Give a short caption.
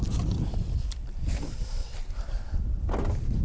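Footsteps through dry, matted grass.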